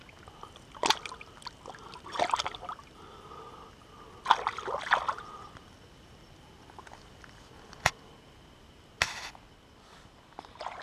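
Shallow river water splashing and sloshing in several short bursts as a fish is released by hand and kicks free. A single sharp click comes about eight seconds in.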